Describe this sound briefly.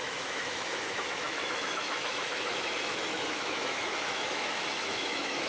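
Long freight train of open high-sided wagons passing close by: a steady rush and clatter of wheels on rail.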